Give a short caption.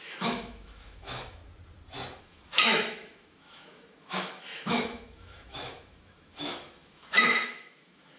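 Hard, rhythmic breathing of a man jerking a pair of kettlebells overhead.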